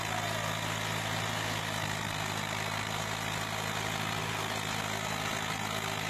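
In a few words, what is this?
tractor engine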